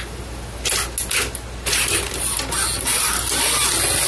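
WowWee RS Media robot starting to walk: a few faint clicks about a second in, then the faint, steady whir of its leg motors and gearboxes from about two seconds in.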